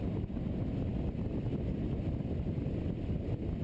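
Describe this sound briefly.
Steady, loud rumble of a car driving at highway speed: tyre, road and wind noise picked up by a camera mounted outside on the car's hood.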